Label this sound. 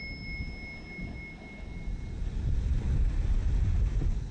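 bell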